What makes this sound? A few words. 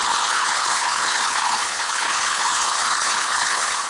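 RC car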